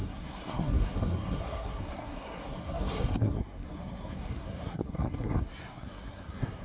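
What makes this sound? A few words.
wind noise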